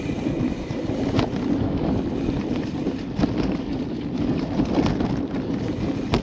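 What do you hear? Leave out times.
Mountain bike rolling over a rough dirt trail: a steady rumble of tyres and wind on the microphone, broken by frequent knocks and rattles from bumps.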